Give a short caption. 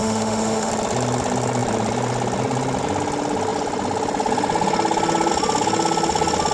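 Small outboard motor running steadily, pushing a canoe along at trolling speed.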